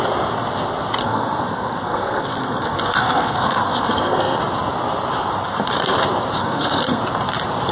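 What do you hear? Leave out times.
Scattered light clicks and rustles over a faint steady hiss: handling noise from a hand-held phone as it is moved about.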